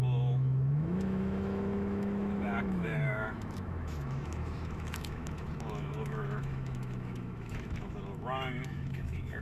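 1990 Nissan 300ZX's 3.0-litre V6 heard from inside the cabin while driving, with a small exhaust hole. The engine note rises sharply about half a second in, holds for about two seconds and falls back, then runs steadily at lower revs as the car slows.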